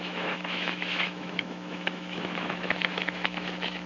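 A white paper object crinkling and crackling as it is handled close to the microphone, a quick run of small irregular clicks and rustles, with a sharp click right at the start.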